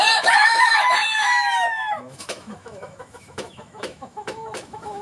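Boston Roundhead gamecock crowing once, a loud crow of about two seconds near the start. Faint clicking from the wire cages follows.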